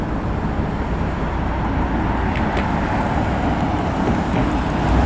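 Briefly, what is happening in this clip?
MBTA Red Line subway cars' wheels squealing against the rails as the train moves slowly over curved yard track.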